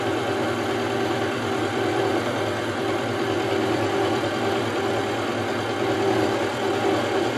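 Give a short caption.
Milling machine running steadily, its roughing end mill taking very light cuts in a block of aluminium while the part is turned on a hand-cranked rotary table.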